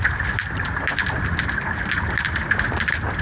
Saint Louis, Senegal - Sardines Feeding, Senegal River
Hydrophones in the Senegal River recording the sounds of sardines feeding from the Faidherbe Bridge. Hydrophones by Jez Riley French, recorded on Zoom H4 recorder.